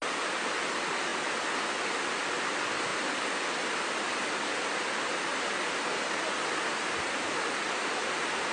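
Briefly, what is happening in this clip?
Waterfall.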